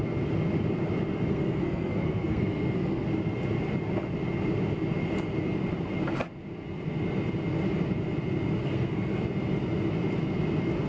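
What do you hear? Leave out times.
Cabin noise of a Boeing 777-300ER on approach, heard from a window seat beside its GE90 engine: a loud, steady rush of engine and airflow noise with a thin, steady whine.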